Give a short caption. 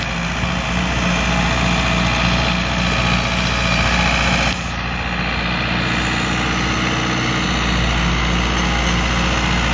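Fiat 766 tractor's diesel engine running steadily, driving a 2-metre Agram rotary mower that is cutting grass.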